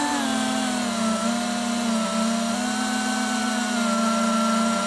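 Mini FPV quadcopter's brushless motors and propellers humming steadily, heard from its onboard camera, the pitch shifting a little up and down as it flies.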